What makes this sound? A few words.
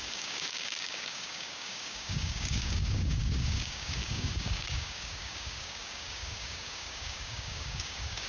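outdoor ambience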